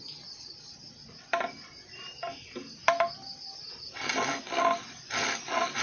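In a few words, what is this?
bamboo cutting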